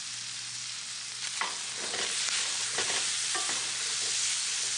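Goat kidneys and onions sizzling in ghee in a wide metal pan, stirred with a wooden spoon that scrapes and knocks against the pan several times.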